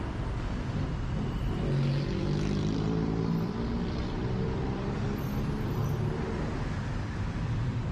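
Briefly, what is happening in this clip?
Steady road traffic noise from cars and motorbikes at a busy intersection.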